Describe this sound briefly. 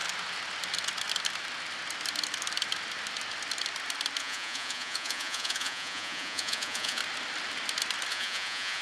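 A long HO-scale model freight train of boxcars rolling past on the track: a steady, dense clatter of many small wheels on the rails, with no let-up.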